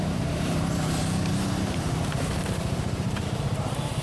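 A motor vehicle passing: a steady low engine rumble that swells about a second in and then eases off.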